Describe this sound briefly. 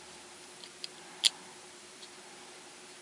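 A few small, sharp clicks as metal lens parts are turned and fitted together by hand.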